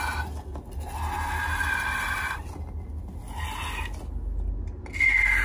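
Liquid slime being squeezed out through the cut-open neck of a rubber balloon, the rubber squeaking in pitched, squelching bursts. Four squeezes, the last and loudest about five seconds in.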